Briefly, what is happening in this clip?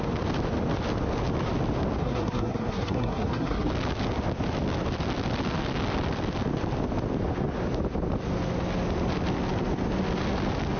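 Kawasaki Ninja ZX-10R's inline-four engine running under way, half buried in loud wind rush on the microphone.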